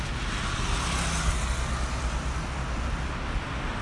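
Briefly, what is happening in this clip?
Road traffic on a city street: steady engine rumble and tyre hiss from passing cars.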